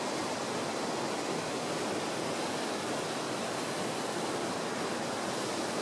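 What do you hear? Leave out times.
Waterfall and rocky mountain stream, white water rushing over stones in a steady, loud, unbroken rush.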